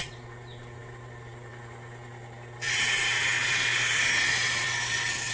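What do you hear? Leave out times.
Steel blade being sharpened on the grinding wheel of a homemade grinder driven by a washing-machine motor: a loud grinding hiss, broken by five short pauses when the blade is lifted off, with the motor's steady hum running underneath.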